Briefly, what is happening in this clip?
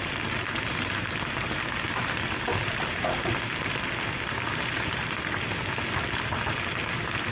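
A frying pan of clams and tofu noodles in broth, bubbling and sizzling vigorously over high heat, with small pops and crackles.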